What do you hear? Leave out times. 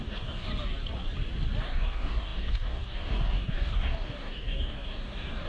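Indistinct conversation of several men's voices, heard from a distance over a steady low rumble.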